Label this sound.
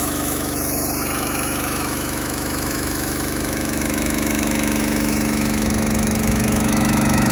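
pressure washer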